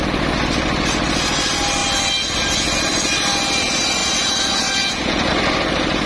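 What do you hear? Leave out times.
Large circular saw bench ripping wooden planks.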